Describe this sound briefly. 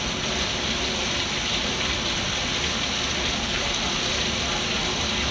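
Heavy rain pouring steadily on a screened pool enclosure and its flooding deck, with a low rumble underneath at times.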